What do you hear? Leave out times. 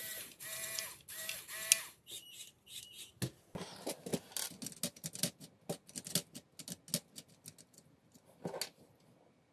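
Plastic LEGO Technic parts clicking and knocking as they are handled and fitted on the model, in scattered irregular clicks.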